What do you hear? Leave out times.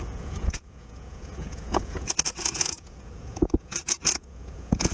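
Metal hand tools clinking and scraping in short, irregular bursts, over a steady low rumble.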